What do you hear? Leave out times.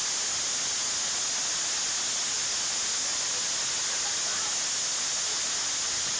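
Heavy hail pouring down in a severe hailstorm: a loud, steady rushing hiss with no break.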